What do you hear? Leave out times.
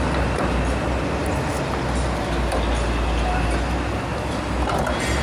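Toyota Land Cruiser's side door being unlatched and opened.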